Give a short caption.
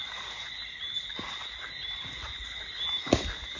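A steady chorus of insects shrilling at two high pitches.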